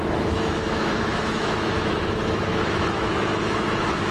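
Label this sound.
diesel locomotive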